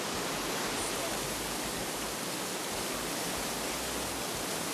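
Steady, loud rush of white water at the Devil's Cataract of Victoria Falls.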